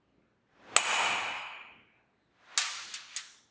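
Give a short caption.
Ball peen hammer lightly striking steel number punches on a steel part in a bench vise.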